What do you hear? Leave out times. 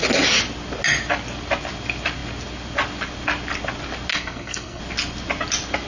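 Close-miked eating of cream tagliatelle pasta.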